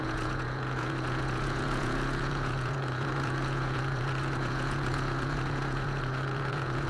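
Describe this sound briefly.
Motorcycle engine pulling away.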